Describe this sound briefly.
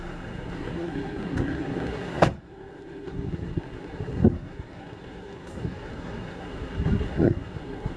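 Car engine idling steadily, broken by about seven sharp knocks and thuds, some with a short drop in the engine sound after them.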